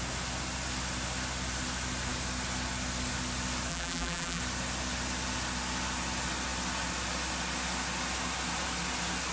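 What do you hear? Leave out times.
Broce RJ300 four-wheel road broom running steadily as it drives along, its engine note mixed with a broad hiss from the eight-foot rotating brush sweeping the pavement.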